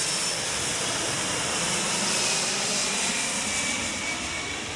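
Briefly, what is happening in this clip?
Boeing 767-300 twin-engine jet airliners on final approach, passing low overhead with steady engine noise. The first one's whine falls in pitch as it goes over.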